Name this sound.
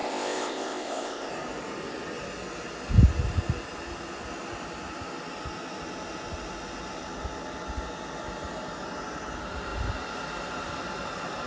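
hair dryer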